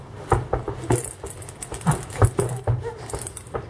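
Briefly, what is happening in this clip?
Baby's plastic toy rattle shaken in a small hand.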